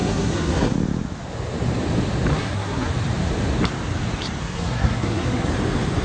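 Fast river rapids rushing steadily, with wind buffeting the microphone.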